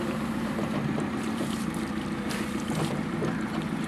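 An engine running steadily at a low, even hum, with a couple of faint knocks about halfway through.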